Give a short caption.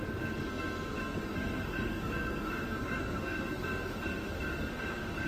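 Railroad crossing bell ringing continuously at an activated grade crossing, heard as steady high ringing tones over a constant low rumble from an approaching freight train.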